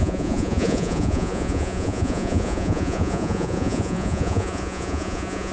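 Motorcycle engine running steadily at cruising speed, with wind noise rushing over the microphone.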